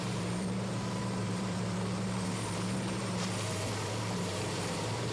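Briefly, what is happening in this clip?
Komatsu PC400LC hydraulic excavator's diesel engine running steadily.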